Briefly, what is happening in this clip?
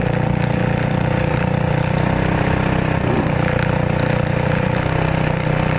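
Race car engine heard from on board a winged dirt-track sprint-style car, running steadily at speed. Its pitch holds mostly level, dipping briefly and coming back up a few times.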